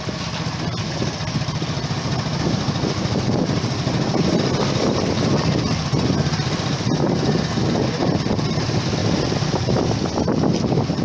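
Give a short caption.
Small motorcycle engine running steadily as the bike rides along, heard from on board.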